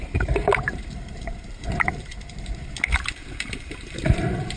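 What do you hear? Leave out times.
Underwater sound heard through a submerged camera: low gurgling water noise with a few sharp clicks and knocks.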